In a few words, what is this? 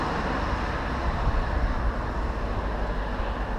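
wind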